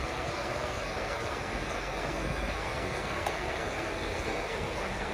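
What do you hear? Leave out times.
Steady rush of flowing river water.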